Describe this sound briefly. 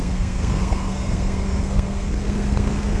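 Lotus Elise's four-cylinder engine heard from inside the open cockpit under hard track driving. The revs climb slowly and drop back several times.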